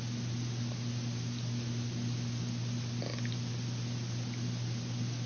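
A steady low hum with no rise or fall, and one faint click about two and a half seconds in.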